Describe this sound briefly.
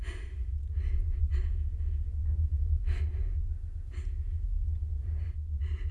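A woman breathing hard in ragged gasps and sighs. There are a few long, deep breaths early on.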